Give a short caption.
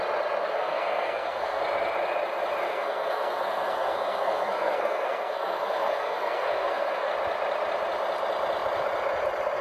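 Radio-controlled scale model construction machines running: a model wheel loader's drive and hydraulics working steadily as it handles rock.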